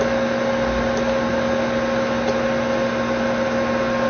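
Steady electrical hum with several fixed tones over an even hiss, with three faint sharp clicks in the first few seconds.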